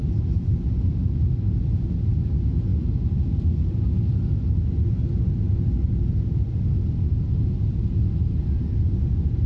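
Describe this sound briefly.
Steady low rumble inside the cabin of a Boeing 777-300 airliner taxiing, its jet engines at low thrust and the aircraft rolling, with a faint steady whine over it.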